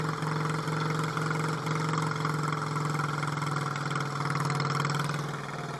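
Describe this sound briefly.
Wheel Horse garden tractor engine running steadily as the tractor drives, with a few brief louder surges.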